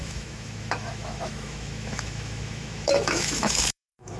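Pasta water trickling out of a lidded metal cooking pot onto shrub leaves, with light metal clinks from the pot and lid and two louder knocks about three seconds in. A steady low hum runs underneath.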